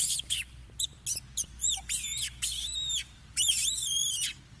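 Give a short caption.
Macaque monkeys calling.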